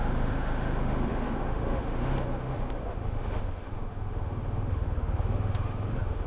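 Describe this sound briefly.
A motorcycle engine running steadily while the bike is ridden, its pitch shifting a little with the throttle, with scattered clicks and knocks over it.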